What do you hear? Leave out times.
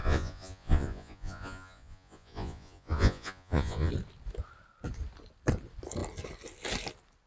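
Footsteps crunching on a wet dirt forest trail.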